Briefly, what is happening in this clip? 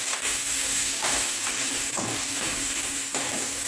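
Sliced tomato and garlic sizzling in hot oil in a nonstick wok, stirred with a metal spatula that scrapes and taps against the pan.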